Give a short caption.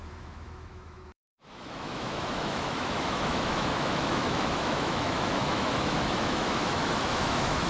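A small boat's outboard motor running steadily.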